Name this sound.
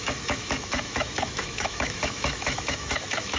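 whisk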